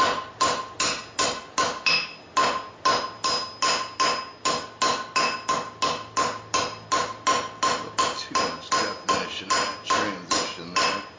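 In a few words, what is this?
hammer and anvil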